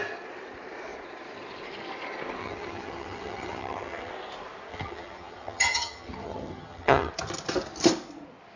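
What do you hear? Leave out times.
Noodles and vegetables sizzling steadily in a wok while a spatula stirs them.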